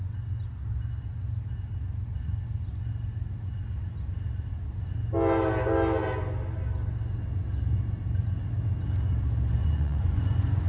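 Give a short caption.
CSX 911, a GE ES44AC diesel locomotive, passes at the head of a freight train.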